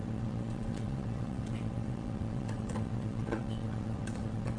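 Scattered small clicks and ticks of a precision screwdriver working the small mounting screws of a laptop hard drive and its metal bracket, over a steady low hum.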